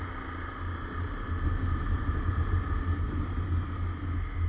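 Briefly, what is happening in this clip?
Wind rumbling on the microphone of a moving Honda CRF250 Rally motorcycle.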